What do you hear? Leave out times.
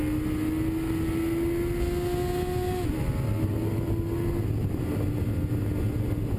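Suzuki sport motorcycle's engine accelerating hard, its pitch rising steadily.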